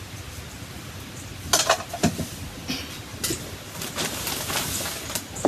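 Light kitchen handling sounds: a plastic measuring cup being emptied into a stainless steel mixing bowl, with scattered clicks and knocks against the bowl and a brief hiss, followed by hands working the mix in the bowl.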